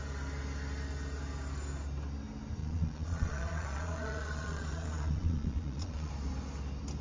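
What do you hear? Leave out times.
Ford 6.7 Power Stroke V8 diesel running with the PTO engaged, driving the hydraulic pump of the Versalift boom as the boom is operated.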